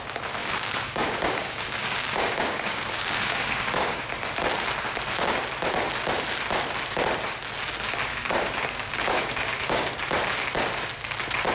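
Fireworks going off in quick succession overhead and at street level: a dense, unbroken run of bangs and crackles.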